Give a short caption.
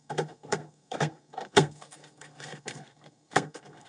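Irregular clicks and knocks from handling the wheel of a 1/8-scale YK4083 Ford Bronco RC crawler, over a faint steady hum.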